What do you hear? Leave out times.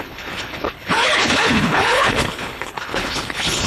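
Gear and clothing being handled in a tent.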